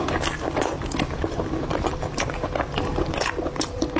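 Close-up chewing and biting of braised pork, with many irregular wet mouth clicks and smacks.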